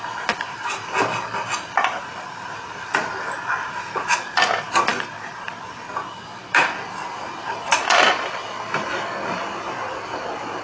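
A perforated steel slotted spoon scraping and clinking against an iron kadai as dried turkey berries (sundakkai vathal) are stirred and lifted out of frying oil. The clinks are irregular, with the two loudest about six and a half and seven and a half seconds in.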